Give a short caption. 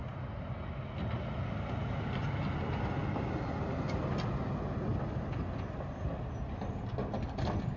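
Diesel semi trucks driving past one after another, their engines running as they pull by. Three separate passes with abrupt changes between them, the first the loudest.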